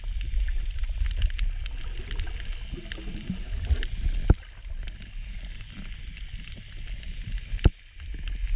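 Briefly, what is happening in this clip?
Underwater water noise heard through a submerged camera: a steady low rumble and rush of moving water.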